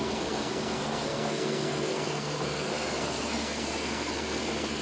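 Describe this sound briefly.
Scania R500 tractor unit's diesel engine idling steadily.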